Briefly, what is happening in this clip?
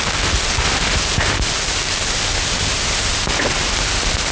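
Steady hiss of an old optical film soundtrack, with scattered crackles and pops.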